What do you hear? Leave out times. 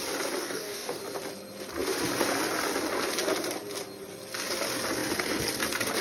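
Upright vacuum cleaner running on carpet and picking up scattered debris: a steady motor hum with frequent clicks and crackles as bits rattle up through it.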